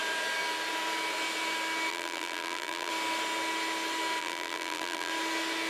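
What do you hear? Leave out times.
Vacuum cleaner powering a vacuum-forming box through its hose, running steadily at full speed with an even whine. It is drawing vacuum in the box, ready for the heated plastic sheet to be pulled down over the plug.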